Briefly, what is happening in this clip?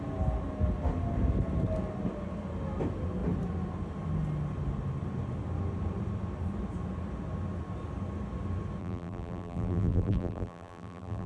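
Meitetsu electric commuter train heard from inside the car, rumbling with its wheels clicking over rail joints, the clicks spacing out as it slows. The traction motors' whine falls steadily in pitch as the train brakes on the approach to a station.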